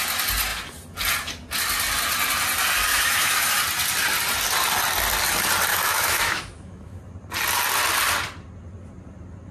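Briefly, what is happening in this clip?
Toy train running on plastic track: its geared motor whirring and its wheels rattling as it pulls a rake of coaches.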